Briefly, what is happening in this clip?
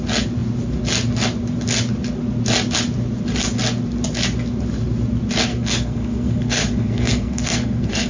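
YuXin 9x9x9 speed cube being turned by hand.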